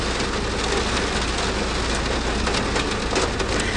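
Steady background noise with no distinct events: an even hiss with a low hum beneath it, the room tone of a home voice recording.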